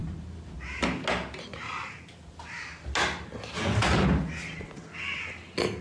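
A wooden door being opened and shut: several sharp knocks and latch clicks, the loudest about two and a half and three and a half seconds in, with a few short creaks between them.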